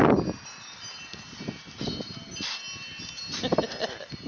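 Wind chimes ringing, with scattered high tinkling notes throughout. A brief louder burst right at the start and another about three and a half seconds in stand out over them.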